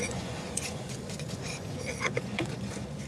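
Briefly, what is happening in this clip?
Sharp metallic clicks and clinks as hive and vaporizer equipment is handled.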